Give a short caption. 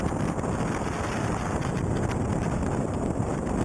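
Mitsubishi Lancer Evo 3 rally car at speed on a gravel stage, heard from a camera on its bonnet: its turbocharged four-cylinder engine running under load and tyres on loose gravel, buried in heavy wind noise on the microphone.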